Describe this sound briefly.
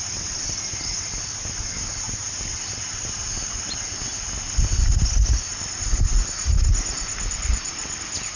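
A steady, high-pitched chorus of insects in a rural field.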